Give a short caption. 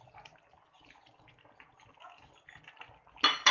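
A wooden spatula scrapes and knocks in a metal wok of fish curry while a plate clinks against the wok as okra and tomato wedges are tipped in. The knocks are scattered.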